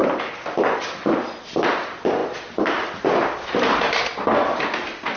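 High-heeled boots walking on a tile floor, a hard heel strike about twice a second.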